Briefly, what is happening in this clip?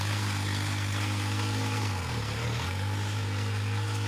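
Can-Am Maverick X3 side-by-side's engine running at low revs while it is driven slowly.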